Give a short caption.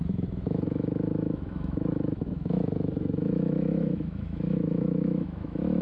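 Dirt bike engine running under way on a gravel trail.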